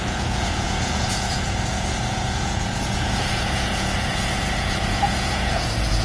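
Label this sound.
excavator engine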